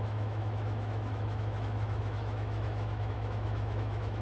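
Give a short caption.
A colored pencil rubbing on coloring-book paper over a steady low hum.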